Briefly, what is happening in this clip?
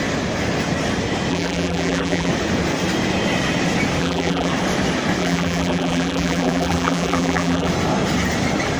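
Container freight train approaching and passing close by on the track, the wagons rolling past with a steady noise of wheels on rail.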